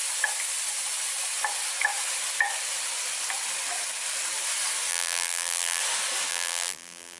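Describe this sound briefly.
Ground spice paste (shallot, garlic, chili, turmeric) sizzling in hot oil in a wok as it is stirred.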